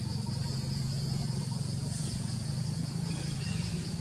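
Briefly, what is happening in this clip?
Steady high-pitched insect chorus, a pulsing drone, over a low steady hum.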